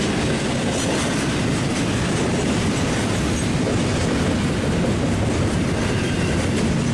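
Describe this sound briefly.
Double-stack intermodal well cars of a CSX freight train rolling steadily past: a continuous rumble with the clickety-clack of steel wheels over the rails.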